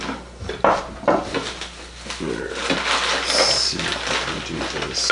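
Ceramic and glass pieces knocking and clinking against each other and the table as they are handled and set down. Several sharp knocks, then near the end two short clinks that ring.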